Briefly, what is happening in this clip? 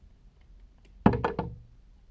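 Hard plastic housing of a cordless LED work light being handled and pressed together.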